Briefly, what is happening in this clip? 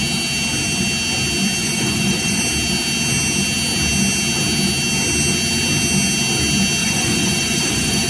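Whirlpool FL5090/A front-loading washing machine in its final spin, the drum turning at high speed. The motor gives a steady whine over the drum's hum.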